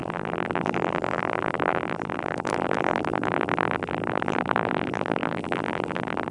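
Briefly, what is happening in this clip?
Twin-engine widebody jet airliner passing low overhead on final approach with its landing gear down: a loud, steady rush of jet engine noise.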